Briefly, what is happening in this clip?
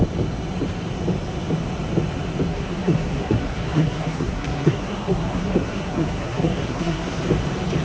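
Steady rumble of road and wind noise inside a moving car in hurricane wind and driving rain.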